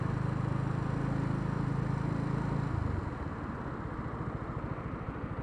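Suzuki Gixxer SF 250's single-cylinder engine running steadily while riding. About two and a half seconds in, the note drops and gets quieter as the rider comes off the throttle, leaving a lower, pulsing run.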